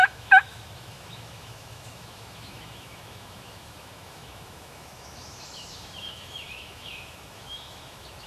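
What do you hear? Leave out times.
Wild turkey yelping.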